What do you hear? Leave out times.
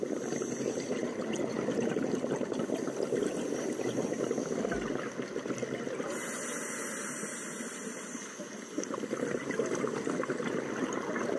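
Scuba diver breathing through a regulator underwater: a short hissing inhale alternates with a longer rumble of exhaled bubbles, about four breaths in all.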